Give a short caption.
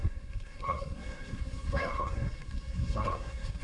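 YT Capra mountain bike riding fast down a rough moorland trail: wind buffeting the microphone and a constant rattle of clicks and knocks from the bike over the bumps.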